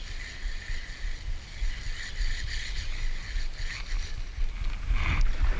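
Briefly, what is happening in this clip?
Spinning reel being cranked, a steady whir from its gears, over wind rumbling on the microphone.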